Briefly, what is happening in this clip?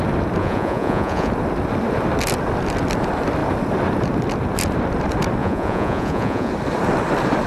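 Wind buffeting the microphone of a handlebar-mounted camera on a moving bicycle, a steady rushing noise, with a few brief sharp clicks.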